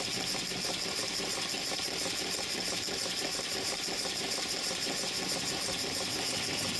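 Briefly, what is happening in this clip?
Small twin-cylinder Tangye-type model stationary steam engine running steadily on steam at low boiler pressure, a fast patter of exhaust beats under a steady hiss of steam.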